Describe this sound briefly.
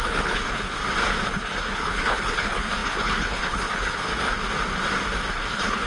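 Motorcycle riding at highway speed: a steady rush of wind and road noise on the camera's microphone, with the engine underneath, and no change throughout.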